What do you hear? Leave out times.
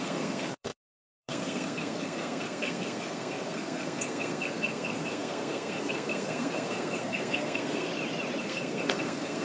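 Steady outdoor background rush from a wildlife webcam.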